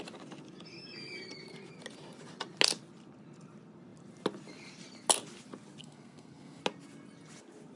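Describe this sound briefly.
Scattered sharp knocks and clacks, about seven at uneven intervals, with faint bird chirps between them.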